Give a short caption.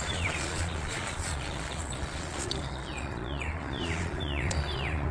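Outdoor ambience: a steady low rumble.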